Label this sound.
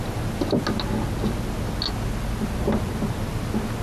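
wrench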